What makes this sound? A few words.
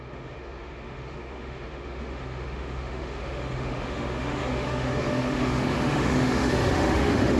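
freight train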